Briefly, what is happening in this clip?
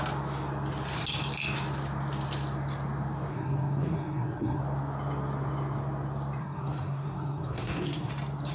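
Scattered light clinks and clatters of metal tongs against a metal bowl and a ceramic plate as fried chicken wings are lifted and set down, over a steady high chirring of crickets.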